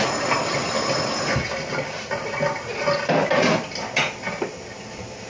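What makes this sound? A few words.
dishes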